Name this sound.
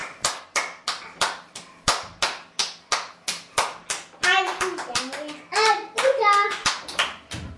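hand clapping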